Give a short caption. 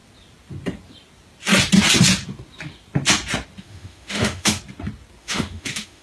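Small dog barking at its own reflection in a mirror, in short, irregular barks with pauses between bursts.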